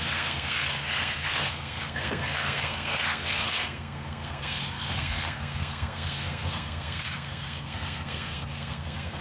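Wad of paper towel scrubbing water across a warm non-stick ceramic-coated steel griddle top, in back-and-forth strokes about two a second, with a brief pause about three seconds in before softer strokes resume.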